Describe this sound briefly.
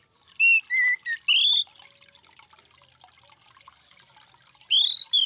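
Orange-headed thrush giving short, squeaky whistled calls.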